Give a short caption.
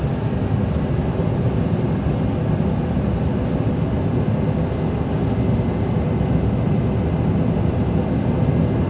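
Boeing 737 Classic full flight simulator's sound system playing the landing rollout: a loud, steady rumble of the engines in reverse thrust and the wheels on the runway.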